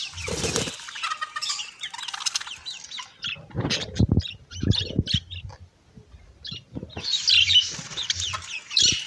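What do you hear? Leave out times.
A flock of budgerigars chattering.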